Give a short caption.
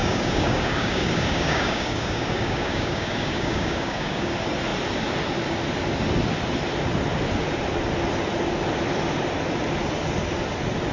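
Steady rushing of a Boeing 757-200's Pratt & Whitney PW2037 jet engines as the airliner rolls out along the runway after landing.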